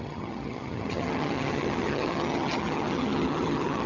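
A car driving by, its noise building from about a second in and holding steady, with a deeper rumble growing near the end; two faint clicks.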